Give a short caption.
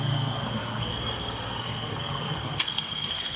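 Night crickets chirring in a steady high trill.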